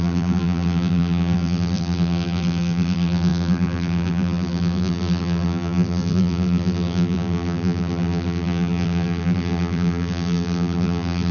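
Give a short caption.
CAC Boomerang's Pratt & Whitney R-1830 Twin Wasp radial engine running steadily at low taxi power as the fighter rolls past, with a deep, even drone.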